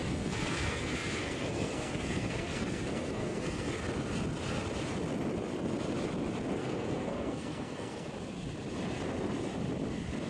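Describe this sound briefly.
Four-engine Airbus A340-313 jet engines in reverse thrust on the landing rollout: a steady jet roar with a whining fan tone.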